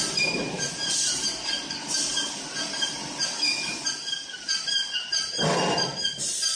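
Filling-line machinery for 5-gallon water bottles squeaking, with many short high squeals coming and going, and a loud thump a little under five and a half seconds in.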